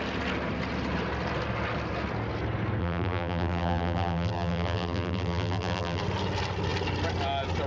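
Grumman TBM Avenger flying past, its 14-cylinder Wright R-2600 radial engine and propeller giving a steady, deep drone that swells slightly in the middle.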